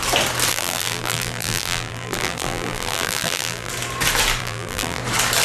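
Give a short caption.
Foil trading-card pack wrappers being torn open and crinkled, in irregular rustling bursts throughout.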